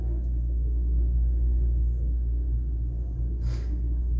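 Steady low room rumble, with a brief soft hiss about three and a half seconds in.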